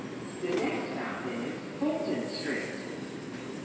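Steady hum and hiss of an R142 subway train standing at a station platform, with voices heard over it twice.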